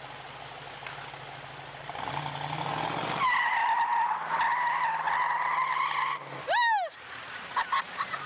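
A vehicle engine revs up and its tyres squeal steadily for about three seconds, a burnout, before the squeal cuts off. A short, loud rising-and-falling whoop follows just after.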